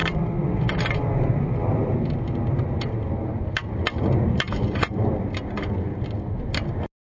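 Wind buffeting the microphone of a pole-mounted action camera, a steady low rumble, with scattered sharp clicks and rattles on top. The sound cuts off abruptly about six and a half seconds in.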